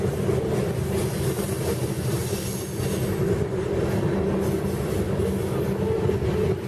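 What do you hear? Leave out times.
Freight train of covered hopper cars rolling past, its steel wheels running steadily on the rails.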